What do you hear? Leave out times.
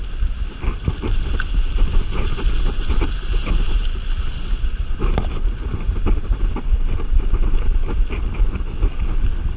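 Mountain bike rolling fast down a dirt trail covered in leaf litter: a steady tyre rumble with constant rattling and knocking from the bike over bumps, and wind on the microphone.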